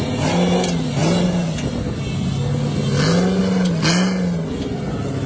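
Off-road buggy's engine revving up and dropping back about four times in short throttle bursts, with steadier running between, as it claws up a steep dirt slope.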